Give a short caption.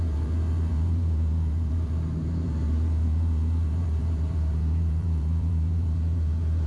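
Steady drone of a turboprop airliner's engines and propellers heard from inside the cabin during takeoff and climb-out: a deep, even hum with a few steady tones above it.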